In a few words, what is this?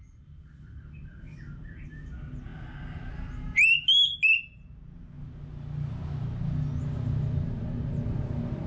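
thrush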